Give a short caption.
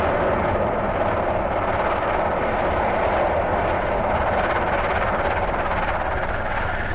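Super Scooper water bomber skimming the surface to scoop water: its propeller engines running with the rush of water and spray against the hull, a loud, steady roar.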